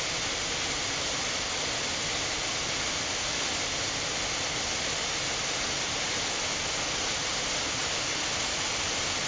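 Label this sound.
waterfall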